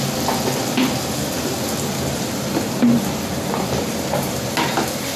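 Tomatoes, onion and spices frying in oil in a frying pan, a steady sizzle, with several sharp clicks and knocks, the loudest about halfway through.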